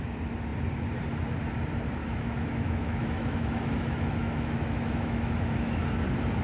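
Vehicle engine noise: a low rumble with a steady, unchanging hum, slowly growing a little louder.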